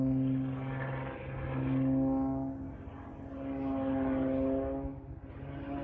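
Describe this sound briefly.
Aerobatic propeller plane's engine and propeller, heard from the ground during a smoke-trailing tumbling dive.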